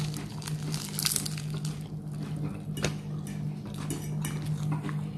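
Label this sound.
cutlery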